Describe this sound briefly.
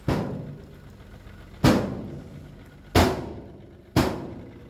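Heavy diesel construction machinery running steadily.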